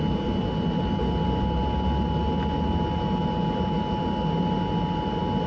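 Emergency Alert System attention signal on a TV broadcast: the steady two-tone alarm (853 Hz and 960 Hz sounded together) held throughout, heard through the TV's speakers during a Required Monthly Test.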